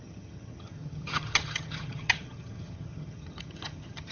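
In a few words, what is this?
power drill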